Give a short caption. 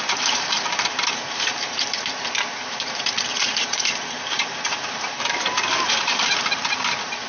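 Irregular light clicks, rattles and rustles of electrical wires and twist-on wire connectors being handled while a fluorescent light fixture is rewired.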